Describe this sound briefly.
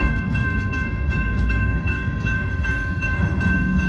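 Railroad crossing bell ringing steadily while loaded hopper cars of a BNSF rock train roll by.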